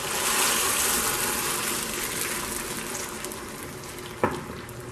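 Water poured into a hot skillet of rice fried in butter, gushing and hissing, loudest in the first second or two and then dying away as the pan settles. A single sharp knock comes near the end.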